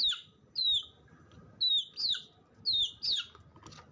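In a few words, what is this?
chick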